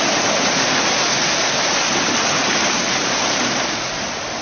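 Seawater surging up through the gaps between a wooden pier's deck boards, a steady rushing splash that grows quieter toward the end. The tide is high enough to flood up through the pier.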